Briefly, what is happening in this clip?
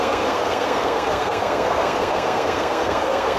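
Steady rushing of water flowing down an open water-slide flume.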